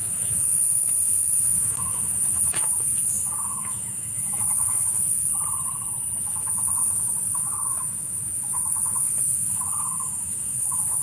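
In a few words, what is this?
insects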